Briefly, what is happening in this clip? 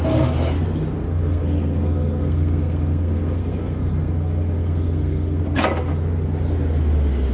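Steady low engine drone of the hydraulic power unit driving a Giken Silent Piler as it presses a steel sheet pile into the ground.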